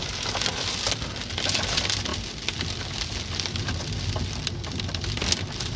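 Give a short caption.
Raindrops hitting a car's windshield and body, heard from inside the cabin as a steady patter of small ticks, over the constant low rumble of the car driving on a wet road.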